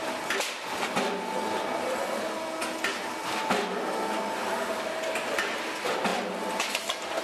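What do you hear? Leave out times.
Sandpaper die cutting press working: a steady machine hum with irregular sharp clicks and knocks over it.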